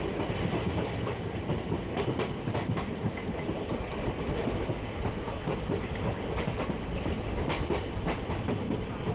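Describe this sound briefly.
Indian Railways ICF passenger coach running along the track, its wheels clattering in an irregular clickety-clack of sharp clicks over a steady rumble.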